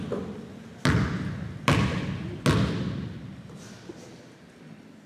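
Basketball bounced on a gym floor: three bounces in an even rhythm about 0.8 s apart, each followed by a long echo, then quiet.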